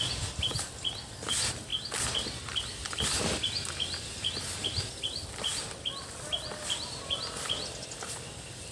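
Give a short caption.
Hands squeezing and turning damp fish-feed mash in a plastic basin, with soft, irregular rustles and clicks.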